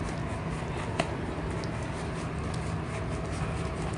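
Glittery slime being stirred and scraped in a plastic tub with a silicone spatula: faint wet squelches and ticks, with one sharp click about a second in, over a low steady hum.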